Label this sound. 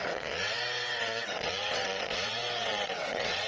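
chainsaw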